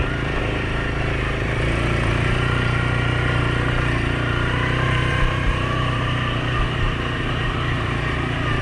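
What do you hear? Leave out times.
ATV engine, a Suzuki KingQuad 750's single-cylinder four-stroke, running steadily while riding.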